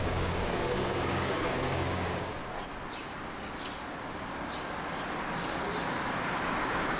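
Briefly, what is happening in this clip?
Road traffic.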